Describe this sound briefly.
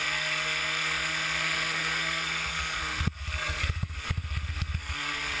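Kid kart's small engine at racing speed, heard from the kart itself. Its pitch climbs and holds high.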